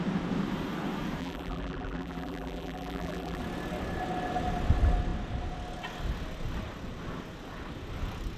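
Road traffic heard from a bicycle, with a faint whine and a motor vehicle passing close about four and a half seconds in.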